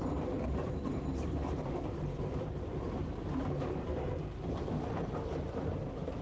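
Eggs washed by hand in a stainless steel sink full of water: the water sloshes and the shells keep clacking against each other and the sink.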